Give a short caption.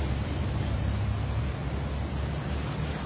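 Floodwater rushing in a street with heavy typhoon rain: a loud, steady hiss.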